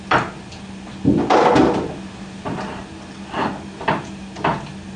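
A spoon stirring rice in a skillet, scraping and knocking against the pan in about eight short, irregular strokes, with a louder cluster about one and a half seconds in. The rice is being kept moving while it heats so it doesn't stick to the pan.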